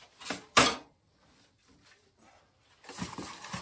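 Kitchen handling noises: a loud, sharp clatter about half a second in, with softer knocks around it, then a quiet spell and more knocking and shuffling near the end.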